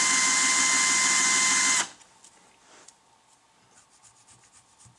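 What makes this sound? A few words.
power drill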